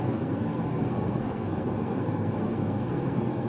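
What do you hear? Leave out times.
Steady hum of a car's idling engine and air-conditioning fan, heard from inside the cabin.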